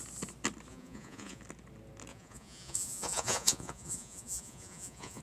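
Plastic organ pieces of a toy human-torso anatomy model being handled and fitted into the torso: scattered small clicks and rustling, with a quick run of louder clicks about three seconds in.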